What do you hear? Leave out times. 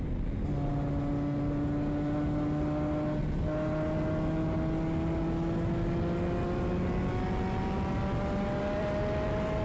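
Twin-cylinder 250cc two-stroke superkart engine, very loud from the driver's seat.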